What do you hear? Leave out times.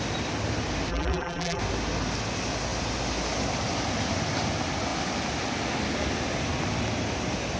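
Road traffic driving through a flooded street: engines running over a steady rush of water and noise.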